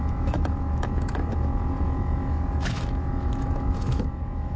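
A steady low engine hum with a few even humming tones over it. Several sharp clicks and knocks of fishing gear and a plastic cooler box being handled in an inflatable boat.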